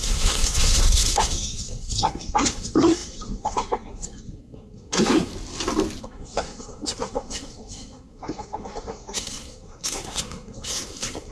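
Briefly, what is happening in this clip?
Chickens clucking on and off, among many short rustles and clicks.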